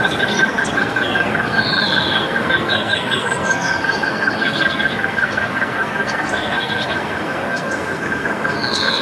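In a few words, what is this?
songbird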